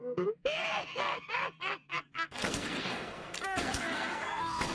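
A man's voice crying out in a string of short, separate yelps, each rising and falling in pitch. From about halfway a burst of gunfire begins: several sharp shots over a loud hiss, with voices under it.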